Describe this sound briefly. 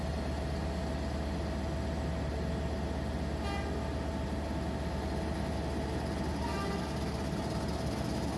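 Canadian-built M4 class diesel locomotive.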